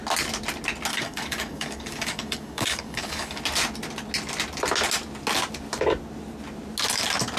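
Irregular light tapping and clicking, like typing by hand, with a few louder clicks about two and a half and four and a half seconds in and a quick run of taps near the end.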